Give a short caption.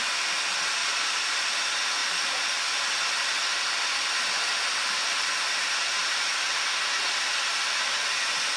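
Electric heat gun running steadily: a constant hiss of its fan and hot air.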